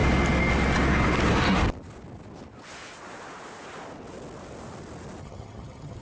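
Heavy wind noise and low rumble on the microphone in a moving car. It cuts off suddenly about two seconds in, leaving a quieter steady hiss.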